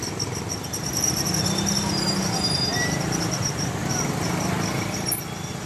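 Busy street-market bustle with a motorcycle engine running close by, swelling a second or two in and easing off near the end, over steady traffic noise. A faint high rapid chirping runs underneath.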